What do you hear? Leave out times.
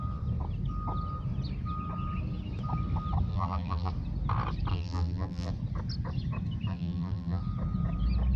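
A mother hen clucking as she leads her brood of chicks, with the chicks peeping around her.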